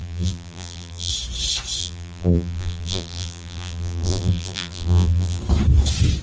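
A sheet of colour paper being handled and folded by hand: soft, faint rustles and creasing scrapes, with a few light knocks of paper and fingers against the table, most of them in the second half.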